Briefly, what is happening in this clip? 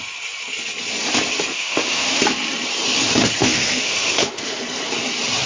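Small electric motors of Hexbug BattleBots toy robots whining steadily as they drive, with frequent plastic knocks and clatters as the robots ram each other and the arena walls.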